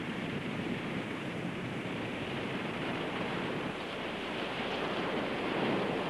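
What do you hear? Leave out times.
Surf washing and breaking in a steady rush.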